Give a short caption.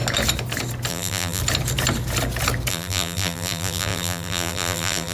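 Irregular metal-on-metal clicking and clattering of a steel bearing puller and splitter plate being fitted and adjusted by hand around the gear and bearing on a CVT primary pulley shaft.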